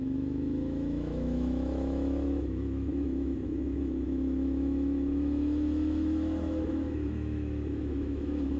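CFMOTO 450SR's parallel-twin engine running at low revs while filtering through slow traffic. Its note steps up about one and a half seconds in, then rises gently and steadily as the bike pulls forward.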